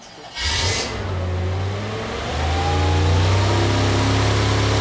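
Engine of a giant fighting robot's hydraulic power unit, on its tracked base, starting up about half a second in with a short burst of noise. It settles into a steady low running note, picks up around two and a half seconds in, and keeps running, giving the robot hydraulic power.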